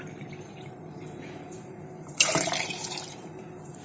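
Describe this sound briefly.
Milk poured from a glass into a plastic blender jar.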